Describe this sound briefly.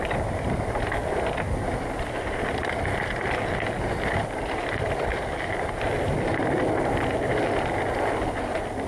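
Bicycle being ridden along a path: tyres rolling with small rattles and ticks from the bike, and wind on the microphone.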